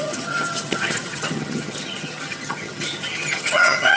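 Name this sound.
rooster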